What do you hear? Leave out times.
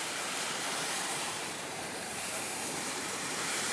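Whole marinated chicken frying in hot oil in a wide metal pan, sizzling steadily.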